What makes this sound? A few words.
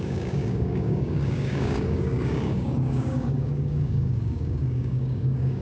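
motorcycle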